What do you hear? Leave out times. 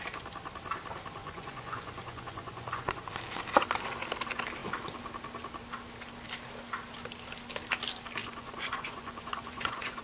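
Miniature pinscher chewing raw chicken, a scatter of short, sharp wet clicks and crunches throughout.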